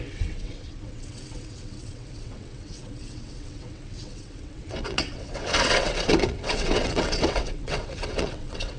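A fork stirring popcorn in a metal pot, starting about halfway through: the popped kernels rustle and the fork scrapes and clicks against the pot.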